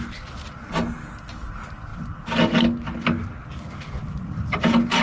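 Steel pry bar scraping and knocking against the front CV axle's inner joint and the R180 differential housing, levering to pop the axle out of the differential. It comes in several short bursts of metal-on-metal rubbing.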